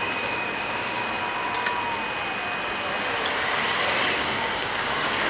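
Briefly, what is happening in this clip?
Level-crossing barrier drives whining as the red-and-white booms rise.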